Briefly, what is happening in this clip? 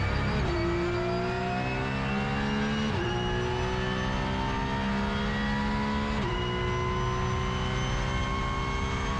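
Porsche 911 GT3 Cup (992) race car's 4.0-litre flat-six, heard from inside the cockpit.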